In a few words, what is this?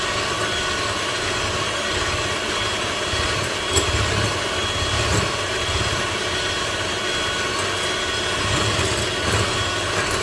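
hand mixer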